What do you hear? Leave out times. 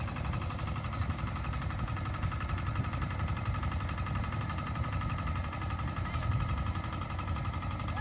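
Two-wheel power tiller's single-cylinder diesel engine running steadily under load while ploughing a paddy field.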